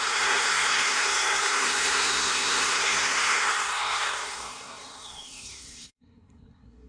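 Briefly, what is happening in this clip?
DeWalt corded drill running with a foam polishing pad on a plastic headlight lens, a steady whine.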